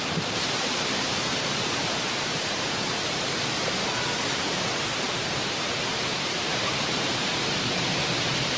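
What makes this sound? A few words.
ambience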